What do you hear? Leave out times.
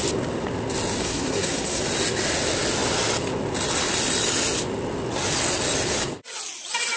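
A band saw cutting through a thick teak board.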